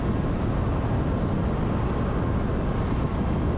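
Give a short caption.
Steady road noise of a car cruising at expressway speed: tyre rumble and wind, even throughout.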